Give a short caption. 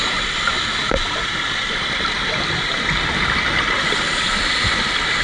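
Underwater ambience recorded during a scuba dive on a coral reef.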